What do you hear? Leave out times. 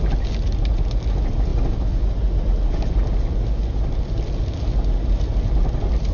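Steady low rumble of a vehicle driving slowly over a rough, snowy dirt road, heard from inside the cab: engine and tyre noise, with occasional light ticks.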